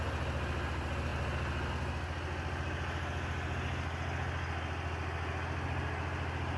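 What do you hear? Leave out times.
2005 Honda VT125 Shadow's 125 cc V-twin idling.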